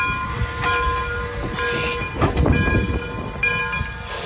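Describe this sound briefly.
Frisco 1630, a 2-10-0 Decapod steam locomotive, moving slowly past.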